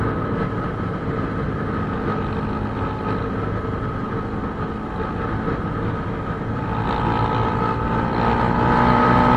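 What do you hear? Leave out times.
Motorcycle engine running under way with wind noise.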